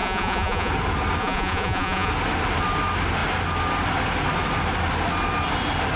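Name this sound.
reversing alarm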